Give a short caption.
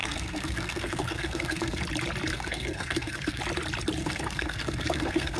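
Water trickling and bubbling steadily in a small koi pond, where water circulates out of a short upright pipe.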